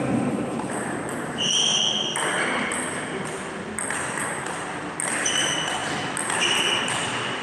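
Table tennis being played: the ball clicking off bats and table at an irregular pace, with several short, high-pitched squeaks in between.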